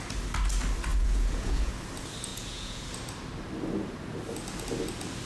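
A few faint computer mouse and keyboard clicks, the clearest about half a second in with a brief low bump on the desk under it.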